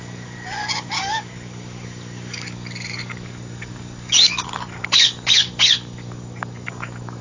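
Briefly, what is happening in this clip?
Pet parrots squawking.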